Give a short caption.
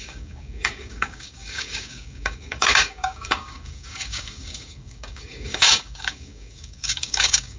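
Metal clutch parts and hand tools clinking on a workbench as a scooter clutch is taken apart: the retaining ring and steel clutch plates are removed. There are a few separate sharp clinks.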